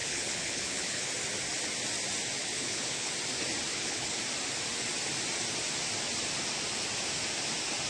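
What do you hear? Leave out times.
Steady, even rushing noise that never changes or breaks.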